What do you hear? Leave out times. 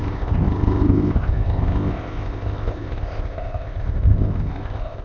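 Bajaj Pulsar 220 motorcycle's single-cylinder engine running steadily as the bike is ridden along a bumpy dirt trail, a continuous low rumble.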